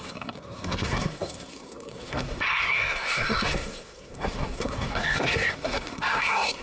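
Dragon shrieking in flight: three screeching, wavering calls, a long one about two and a half seconds in and two shorter ones in the last two seconds.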